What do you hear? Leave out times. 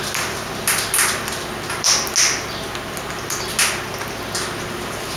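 Parrots (a female eclectus and an amazon) picking at a millet spray: irregular small clicks and cracks of beaks on the seeds.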